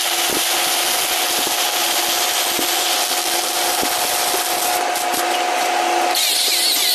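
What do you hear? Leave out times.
MIG welding arc running with a steady crackling hiss as weld passes are laid along steel plate seams.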